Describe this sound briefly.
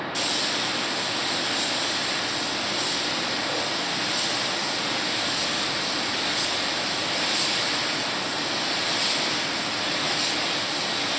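Gravity-feed paint spray gun hissing steadily as compressed air atomises paint onto a car body.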